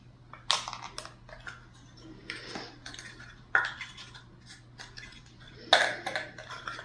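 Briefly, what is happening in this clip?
Scattered small clicks, taps and rustles of craft materials (paper and small wooden pieces) being handled on a tabletop, over a faint steady low hum.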